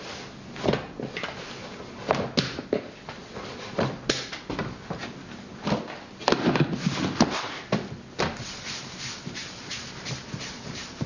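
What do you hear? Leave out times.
Hand-working sourdough in clear plastic dough tubs: irregular knocks and clicks of the plastic tubs and lids on the bench, with a few longer swishes as the dough is stretched and folded.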